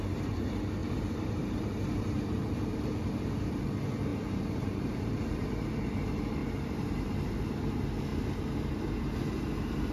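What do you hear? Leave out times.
Bizon Z056 Super combine harvester at work cutting and threshing grain: its SW-400 six-cylinder diesel runs steadily under load together with the threshing and cutting machinery.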